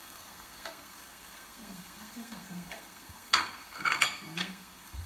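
Pork and fried tofu sizzling in a frying pan while being stirred with long cooking chopsticks. There is a steady frying hiss, with a few sharp clacks of the chopsticks against the pan, loudest about three and a half to four and a half seconds in.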